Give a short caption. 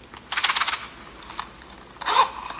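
Small plastic containers being handled over a glass dish of slime.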